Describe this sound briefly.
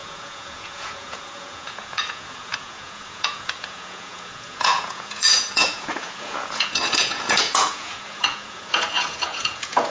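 Metal hand tools clinking and clanking: a 30 mm socket and long bar being handled and fitted onto a car's front axle spindle nut.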